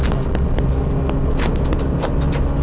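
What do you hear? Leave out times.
Rally car at speed on a gravel stage, heard from inside the cabin: the engine runs under load while loose stones rattle and ping off the underside.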